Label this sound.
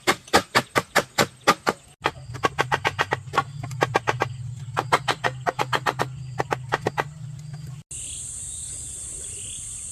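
hammering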